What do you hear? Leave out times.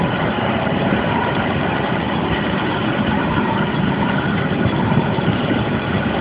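Engines of double-decker tour coaches running steadily as the coaches drive past.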